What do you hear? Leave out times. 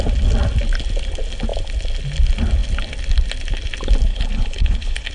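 Underwater sound of a scuba dive heard through a camera housing: a low rumbling wash of moving water with irregular bubbling surges and scattered clicks, over a steady thin high tone.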